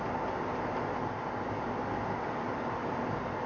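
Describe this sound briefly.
Renewed Keisei 3500 series electric train running at steady speed, heard from inside the motor car: rolling noise from the wheels on the track with a steady whine held at one pitch.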